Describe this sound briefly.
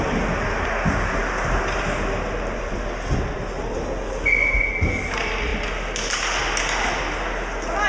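Indistinct voices echoing around an ice rink during a youth hockey game, with a few sharp knocks.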